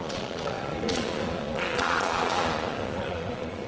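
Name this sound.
kendo match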